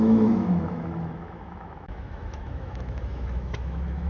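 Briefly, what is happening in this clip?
A sports car's engine idling with a steady low rumble.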